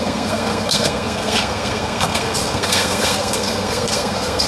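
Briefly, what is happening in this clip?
Steady background hum of a working restaurant kitchen, with a few light clinks as a large hammered aluminium pot is tipped and a utensil is used to spoon its simmering broth over the eggplant on the plate.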